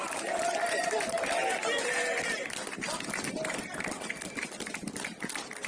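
Footballers shouting and cheering after a goal, heard from a distance, for the first two seconds or so, followed by a run of scattered sharp clicks and knocks.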